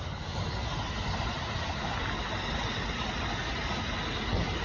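Kintetsu electric train running, a steady rumble with a faint high whine, and one short knock near the end.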